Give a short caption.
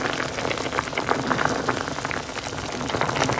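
Thick coconut-milk chicken curry simmering in an enamelled cast-iron pot, its bubbles popping and crackling steadily.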